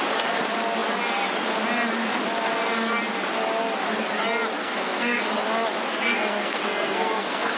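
A wildebeest herd crossing a river: a steady rush and splashing of churned water, overlaid by many short, overlapping grunting calls from the animals.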